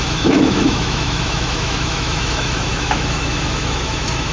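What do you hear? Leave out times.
A vehicle engine running steadily, with a few sharp knocks at irregular intervals.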